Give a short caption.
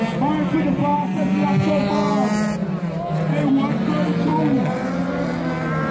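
Race cars' engines running and revving around the circuit, heard from afar.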